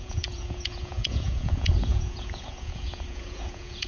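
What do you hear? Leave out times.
Bay riding pony trotting on a sand arena.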